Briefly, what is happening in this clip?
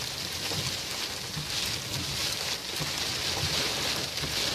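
Heavy rain falling on open desert ground, a steady hiss, with wind gusting against the microphone in low, uneven rumbles.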